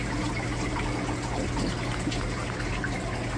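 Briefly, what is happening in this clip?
Steady running and trickling water from a reef aquarium's circulation, over a low steady hum, with scattered small drips and pops.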